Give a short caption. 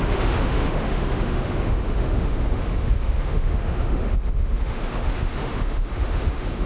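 Strong wind buffeting the microphone.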